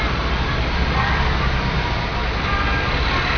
Festival, Traffic Sound, At the roadside
Sony PCM D50+ Soundman OKM II
26 July 2014, 19:51